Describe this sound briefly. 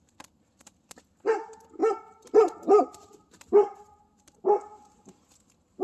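Dog barking.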